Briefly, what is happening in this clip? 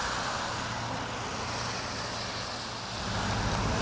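Street traffic on a wet road: cars passing with a steady tyre hiss. It gets louder.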